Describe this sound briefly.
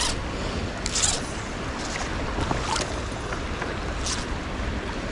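Small stream running steadily, with about seven short, sharp swishes spread through it.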